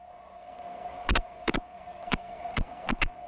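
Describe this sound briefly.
Hum and static on an aircraft headset intercom: a steady hum that slowly grows louder, broken by frequent sharp static clicks and crackles.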